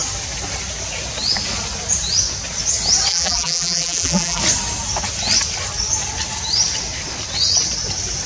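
A bird calling in short, high, rising chirps, repeated in quick runs of three or four, over a steady low background rumble.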